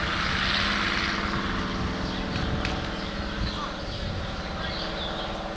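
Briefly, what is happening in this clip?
An engine drones at a steady pitch.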